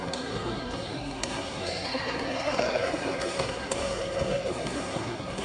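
Badminton rally: rackets hitting the shuttlecock with sharp clicks and shoes squeaking in short high chirps on the court, echoing in a large hall.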